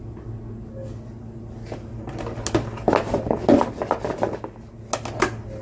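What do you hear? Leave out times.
A white plastic container of cut watermelon rind pieces handled in a stainless steel sink.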